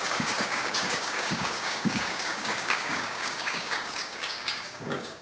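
Audience applauding: a crowd of scattered hand claps that tails off near the end.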